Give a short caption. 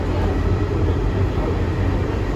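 Hong Kong MTR M-train electric multiple unit running, heard from inside the car: a steady rumble of wheels on track.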